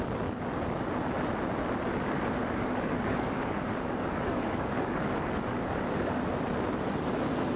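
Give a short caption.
Small FPV drone's motors and propellers humming steadily, with a faint steady tone, mixed with wind rushing over the microphone of the camera on board.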